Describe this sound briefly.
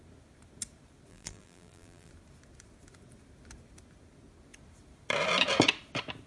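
Small hand-work on a relay module's screw-terminal block: a few faint clicks from a small screwdriver and wires.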